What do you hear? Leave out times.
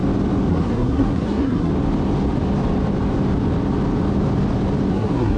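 Bass boat's outboard motor running at speed, a steady engine note over wind and water rush.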